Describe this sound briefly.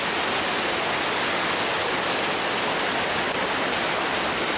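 Steady rush of water from a waterfall and its stream, a continuous hiss with no breaks.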